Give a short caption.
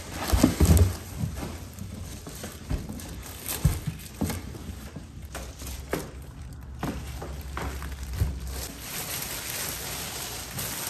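Plastic wrap crinkling and rustling around a boxed Cosori air fryer oven as it is unpacked, with scattered knocks and thumps of the appliance and box being handled.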